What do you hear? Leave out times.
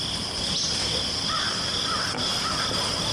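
Steady, high-pitched chorus of insects such as crickets in the woods.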